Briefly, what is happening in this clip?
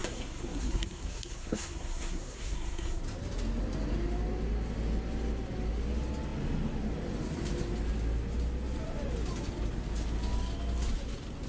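Cabin sound of a Scania K94 coach on the move: a steady heavy low rumble from engine and road, with a faint whine that rises in pitch several times as it pulls away through the gears.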